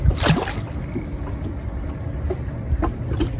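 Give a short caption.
Small boat moving on floodwater: a steady low rumble with a few short sharp sounds at uneven intervals.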